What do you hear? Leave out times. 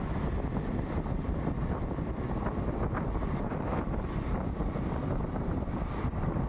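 Steady wind rushing over the microphone of a camera on a moving motorcycle, over the low rumble of road and traffic noise.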